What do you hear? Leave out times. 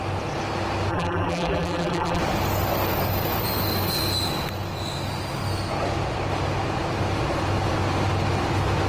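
Kanto Railway diesel railcar KiHa 2203 pulling into the station and braking to a stop. Its engine drones steadily and low.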